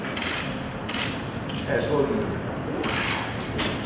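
Low, indistinct voices of people in a meeting room, with a few brief rustling swishes from people shifting and handling things.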